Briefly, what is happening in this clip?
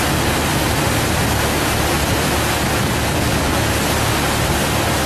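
Steady, loud rushing noise aboard a moving river boat: wind buffeting the microphone over the low, even hum of the boat under way.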